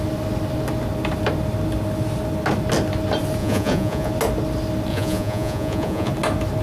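Plastic drive belt cover being fitted back onto a snow blower's housing: scattered light clicks and knocks of plastic against plastic, about eight of them, over a steady hum.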